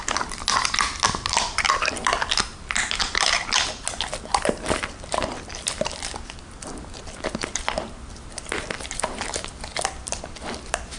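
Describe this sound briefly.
Labrador retriever chewing and licking raw duck, close to the microphone: wet mouth sounds and sharp crunching bites in bursts.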